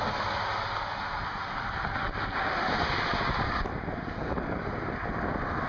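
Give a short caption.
Wind buffeting the microphone of a camera carried on a moving bicycle, a steady loud rushing, mixed with the noise of highway traffic.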